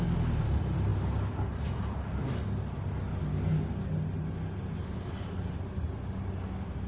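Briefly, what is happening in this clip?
Diesel engine of an AL SLS8 bus running as the bus drives along, heard from inside the passenger saloon as a steady low engine drone. The exhaust has a slight blow, which the uploader calls a slightly burst exhaust.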